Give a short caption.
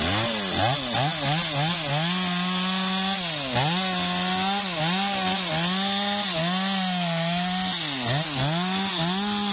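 Stihl two-stroke chainsaw cutting through a teak trunk at the base.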